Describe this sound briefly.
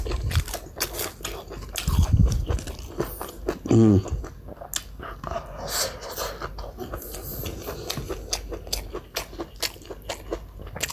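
Close-up chewing and crunching of crisp food from a pecel lele meal (fried catfish and raw vegetables), with many sharp crunches at an irregular pace.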